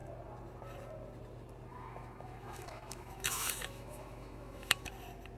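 Pencil-and-paper writing sounds over a steady room hum: a short scratchy rustle a little past halfway, then a single sharp click about four and a half seconds in.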